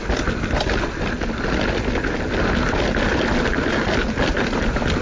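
Mountain bike riding fast down a dirt trail: tyres on loose ground and wind on the microphone, with constant rattling clicks and knocks from the bike over bumps.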